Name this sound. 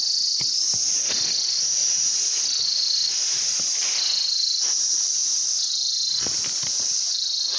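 insects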